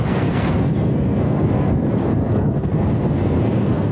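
Wind roaring over the microphone on a wooden roller coaster ride at speed, over the train's rumble on the track.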